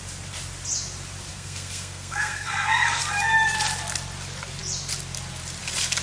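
A rooster crows once, a pitched call lasting about a second and a half, over a steady low hum. Footsteps crunch on dry leaves near the end.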